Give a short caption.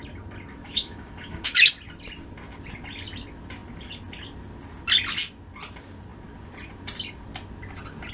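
A small flock of pet budgerigars chirping and trilling: many short, sharp, high calls from several birds, scattered irregularly and now and then coming in quick clusters.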